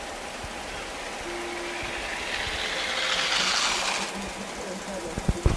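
Ski jumper's skis hissing down the in-run tracks, growing louder over a couple of seconds and cutting off suddenly at the takeoff. A few low thumps follow near the end.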